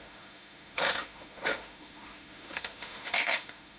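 Sharp clicks and plastic clacks of an RC monster truck's body shell being handled, as its body clips come out and the shell is lifted off the chassis. The loudest click comes about a second in, and a quick run of clicks follows about three seconds in.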